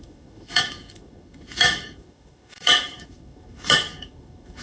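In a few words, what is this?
kitchen utensil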